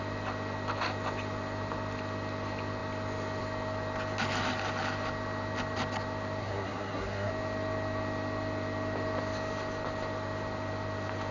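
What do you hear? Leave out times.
Aquarium filter pump humming steadily, a low hum with a few faint steady higher tones, broken by a few soft clicks.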